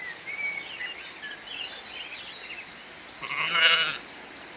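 A sheep bleats once, a single wavering bleat lasting under a second, about three and a half seconds in.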